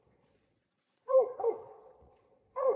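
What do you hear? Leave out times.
Original Mountain Cur barking treed at squirrels up a tree, a steady chop of barks in quick pairs, three pairs in all.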